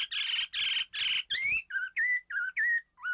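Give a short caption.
Black-throated laughingthrush (poksay Hongkong) singing: loud phrases of rapid whistled notes, quick rising and falling slurs and chattering trills, with a few short pauses between phrases.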